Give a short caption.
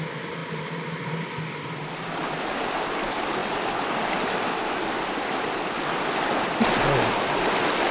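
Stream water rushing and trickling.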